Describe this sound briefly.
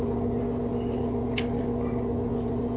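Someone eating fried pork by hand, with scattered short crunches and mouth clicks as it is chewed. Under it runs a steady hum of a few fixed pitches.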